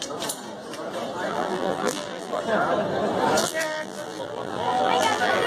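Indistinct chatter of several people talking, with a few short clicks.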